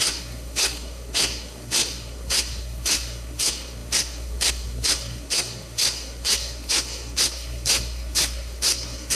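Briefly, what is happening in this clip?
Kapalabhati breathing.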